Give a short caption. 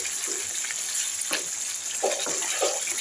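Wooden spatula stirring a spoonful of sugar into thick paneer kadai gravy simmering in a non-stick kadai, with irregular soft scrapes and knocks against the pan.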